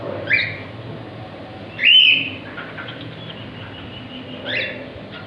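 Cockatiel giving short whistled calls: a brief one about half a second in, a longer, louder one about two seconds in, and two more short ones near the end.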